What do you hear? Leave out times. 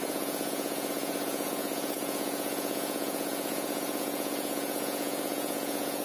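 Sawmill circular saw and its drive engine running steadily, a constant-pitched mechanical drone with no change in speed.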